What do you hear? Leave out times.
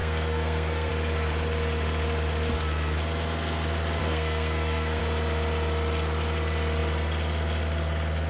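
Kioti DK40se compact tractor's diesel engine running steadily while the tractor works its front loader and grapple.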